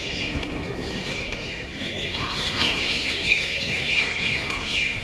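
Many small birds chirping at once, a busy chorus of short, high chirps.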